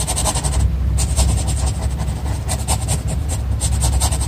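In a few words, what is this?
marker pen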